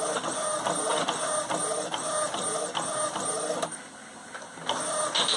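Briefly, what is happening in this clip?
Epson inkjet printer printing a page: the print head carriage runs back and forth in a steady repeating whir, broken a few times by short lulls as the paper steps forward.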